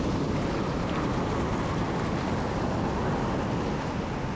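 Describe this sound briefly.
Rough monsoon-season sea surf breaking and washing up a sandy beach at close range, with wind buffeting the microphone.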